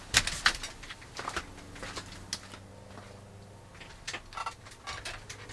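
A few scattered light clicks and knocks, the sound of someone handling things and moving about in a small workshop, over a faint steady hum.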